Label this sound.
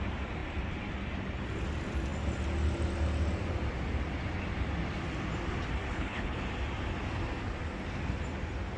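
traffic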